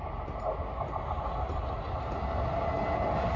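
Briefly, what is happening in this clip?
Electric suburban local train approaching along the track, its rumble growing steadily louder, with a few light clicks.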